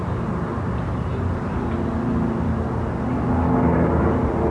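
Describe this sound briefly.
City traffic hum.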